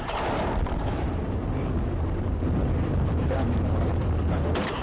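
Two gunshots about five seconds apart, loud and sharp, over a constant low rumble.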